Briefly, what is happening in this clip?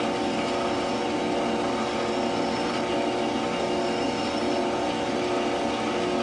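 Metal lathe running steadily with a whine of several fixed tones while a hand file is held to the spinning collar to chamfer its edge.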